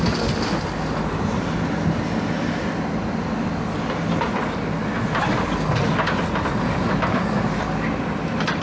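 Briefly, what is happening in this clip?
JCB 3DX Super backhoe loader's diesel engine running steadily under working load as the backhoe digs and swings, with knocks and clatters from the bucket.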